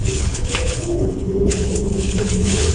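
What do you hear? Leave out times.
Dry flour rustling and sliding around inside a greased steel cake tin as it is tilted and turned, with a few light scrapes against the metal.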